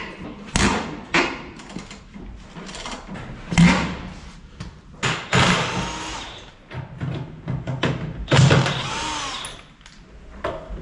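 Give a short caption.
Cordless impact wrench undoing a tractor's rear wheel nuts in short runs, among sharp knocks and clanks of tools and the heavy wheel being handled.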